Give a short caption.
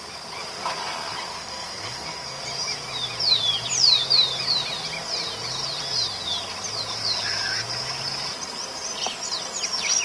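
Wild birds calling in woodland: many short, quick downward-slurred notes, over a steady high-pitched insect drone.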